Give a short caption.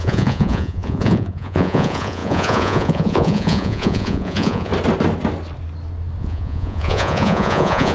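Scrap metal clattering and scraping in irregular bursts as pieces are dragged across and thrown off a pickup truck bed, over a steady low engine hum.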